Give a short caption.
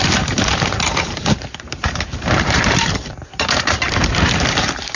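A plastic bag of Lego pieces crinkling as it is handled, with many small clicks of pieces.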